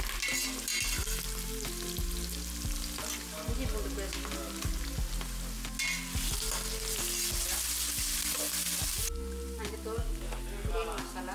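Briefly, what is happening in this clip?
Shallots, green chillies and whole spices sizzling in sesame oil in a stainless steel pressure cooker, with a metal spoon stirring and scraping against the pot.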